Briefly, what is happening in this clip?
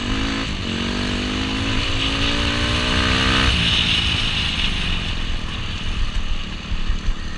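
Honda CRF250R dirt bike's single-cylinder four-stroke engine running under way on a trail, revving up and falling back again and again as the throttle is worked.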